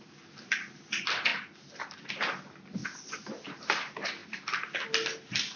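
Sheets of paper being folded and creased into paper airplanes: a quick string of short crinkling, crackling rustles.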